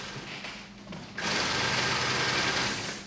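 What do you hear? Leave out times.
Industrial sewing machine stitching heavy sailcloth.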